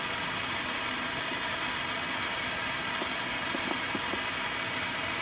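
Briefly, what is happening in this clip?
Propane torch burning with a steady hiss.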